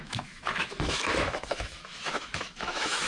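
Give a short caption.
A scored sheet of wrapping-paper-faced card being handled and folded along its score lines by hand: irregular crinkling and rustling of the paper, with many short sharp creasing taps.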